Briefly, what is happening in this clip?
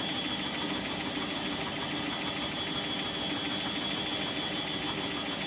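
Top-loading washing machine spinning its tub: a steady motor hum and whine whose pitch creeps slowly upward, typical of the spin cycle.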